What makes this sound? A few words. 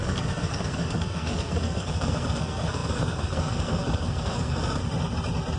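rumble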